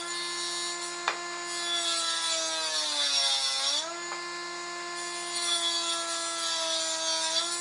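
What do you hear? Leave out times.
Electric woodworking power tool cutting wood. The motor whines steadily, its pitch sagging briefly each time it takes load, while the hiss of the cut comes and goes.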